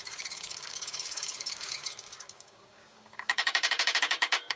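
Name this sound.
mechanical clatter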